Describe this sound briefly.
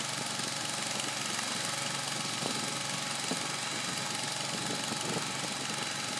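Kohler 25 hp gas engine running steadily, driving a small feed mixer that is turning a load of hay.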